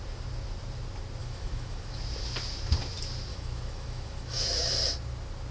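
A person sniffing the aroma of a glass of beer through the nose: a faint sniff about one and a half seconds in and one stronger sniff about a second before the end, over a steady low hum.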